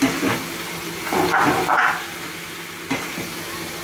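A ladle stirring chopped fruit in ghee in a nonstick frying pan: a few short scrapes and shuffles of the pieces, the two loudest about a second and a half and two seconds in, with a faint steady hiss between them.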